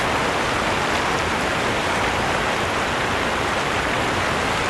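Shallow stream rushing steadily over stones, an even hiss of running water.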